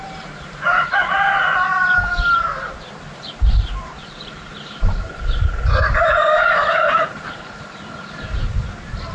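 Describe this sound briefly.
Roosters crowing repeatedly, about five long crows with fainter ones between.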